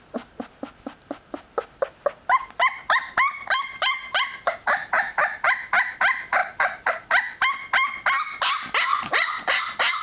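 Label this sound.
puppy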